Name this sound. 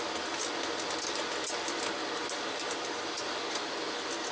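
screwdriver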